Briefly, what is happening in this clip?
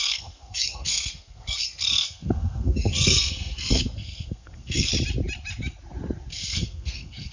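Birds squawking in long runs of rapid, harsh call notes.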